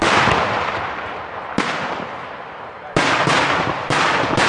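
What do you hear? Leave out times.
Daytime aerial firework shells bursting in a rapid series of sharp bangs, each trailing off in a rumbling echo.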